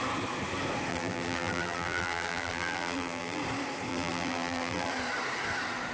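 E257 series limited express electric train passing close by: a steady rush of wheels on rail with repeated clacks over the rail joints and a faint motor whine, easing a little near the end.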